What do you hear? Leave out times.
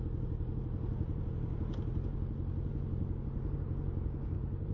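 Motorcycle engines idling at a standstill, the Honda Grom's 125 cc single-cylinder among them.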